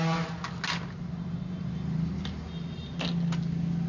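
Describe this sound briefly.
Plastic toy construction vehicles clattering and knocking against each other and a wooden board as they are pushed along and tipped into a tub: irregular sharp knocks, over a steady low hum.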